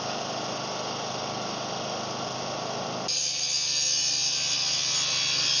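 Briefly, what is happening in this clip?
A power tool running steadily.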